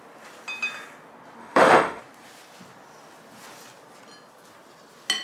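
Glass kitchenware being handled: a glass measuring jug and a silicone spatula against a large glass bowl as liquid is poured and scraped out. A light ringing clink about half a second in, a louder brief scrape about one and a half seconds in, and another ringing glass clink near the end.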